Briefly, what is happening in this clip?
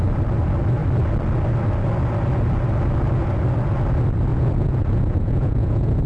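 Loud, steady low rumble of wind buffeting an outdoor webcam microphone, pushing the level close to distortion.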